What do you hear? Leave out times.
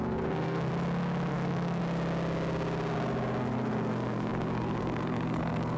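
Supercharged Hellcat V8 engine in a custom Humvee idling steadily.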